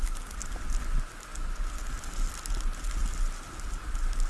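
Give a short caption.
Wind rumbling on the microphone of a body-worn action camera while skiing slowly on snow, with scattered light ticks and crackles throughout and a faint steady high hum underneath.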